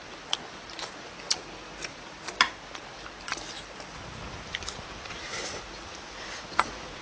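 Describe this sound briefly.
Eating at a table: a person chewing and slurping food, with scattered sharp clicks of chopsticks and a spoon against steel bowls.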